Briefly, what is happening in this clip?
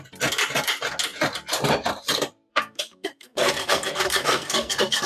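Hard scrubbing of a sufuria (cooking pot) to get stuck-on residue off, a rapid rasping scrape in spells with short pauses.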